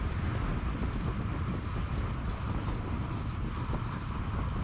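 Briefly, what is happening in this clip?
Wind buffeting the microphone: a steady low rumble with a noisy hiss above it.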